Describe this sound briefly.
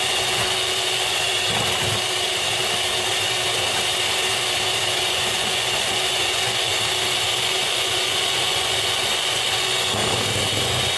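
Electric mixer running steadily as it whips fresh cream.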